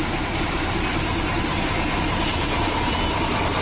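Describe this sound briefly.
Krupp BB304-class diesel-hydraulic locomotive running as it rolls slowly past on shunting duty, its engine drone growing louder as it draws near.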